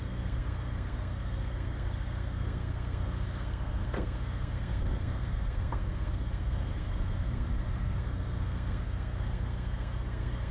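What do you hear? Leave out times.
Car engine idling steadily with a low rumble.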